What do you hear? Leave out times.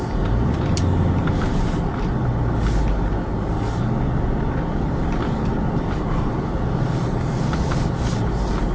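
Audi A6 Avant 4.2 quattro's V8 engine heard from inside the cabin on a rough dirt track, the revs rising and falling, over tyre rumble. Scattered clicks and knocks from the rough ground come through.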